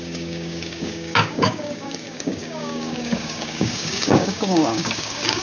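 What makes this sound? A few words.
frying food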